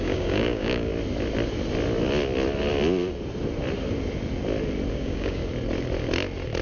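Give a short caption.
450cc four-stroke motocross bike ridden hard, heard from the rider's helmet camera: the engine revs up and down with the throttle.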